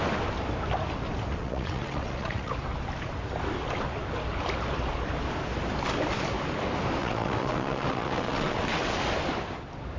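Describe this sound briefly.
Small waves washing in over the sand at the water's edge, with wind on the microphone.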